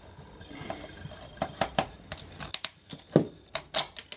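Sheet-metal cover plate being handled and lifted off a metal equipment case: a string of light, sharp metallic clicks and knocks, growing more frequent after the first second or so.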